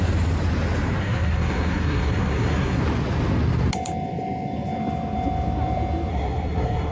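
Steady low rumbling noise of a moving vehicle, cut off abruptly about three and a half seconds in. After the cut comes quieter sound with a faint steady high hum.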